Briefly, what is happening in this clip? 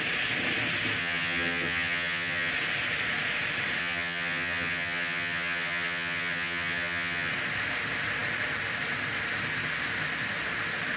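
Black Cat Firestix stick fountains burning, a steady hiss of flame and sparks.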